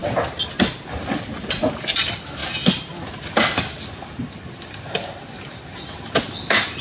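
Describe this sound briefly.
Oil palm fruit bunches being speared with a pole and heaved into a dump truck.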